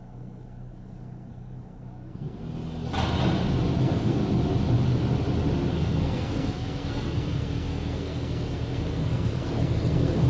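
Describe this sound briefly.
Heard from inside a minivan's cabin in a touchless automatic car wash: a quiet steady hum.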